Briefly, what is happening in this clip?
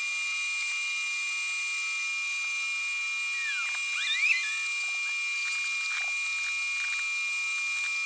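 Steady, faint, high-pitched whine from a Dell PowerEdge server's cooling fans as the machine reboots.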